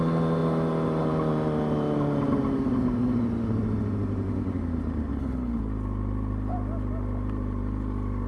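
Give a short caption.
2003 Kawasaki ZX-6R 636's inline-four engine running at steady revs.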